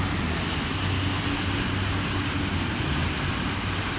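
Steady roar of white-water rapids fed by water released from a dam, with a low engine drone from jet boats underneath.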